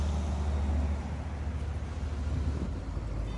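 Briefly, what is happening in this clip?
Steady low diesel-truck rumble mixed with road traffic going by.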